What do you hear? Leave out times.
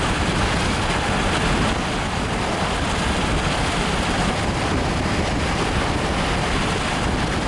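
Steady rushing wind and road noise from a moving vehicle, with no distinct events.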